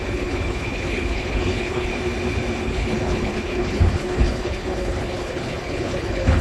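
Inside an 81-725.1 "Baltiets" metro car slowing into a station: steady running rumble with an electric drive whine. In the second half the whine slowly falls in pitch as the train brakes, and two thumps come near the end.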